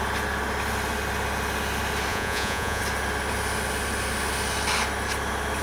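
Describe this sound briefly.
Laser cutter running, a steady mechanical hum with a thin constant whine over it.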